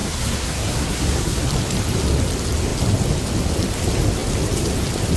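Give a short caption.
Steady rain with rolling thunder.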